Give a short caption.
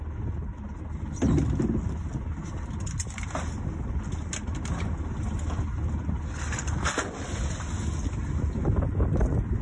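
Low, steady hum of an idling boat engine, with scattered knocks and clatter as live scallops are handled in rope-netted holding cages.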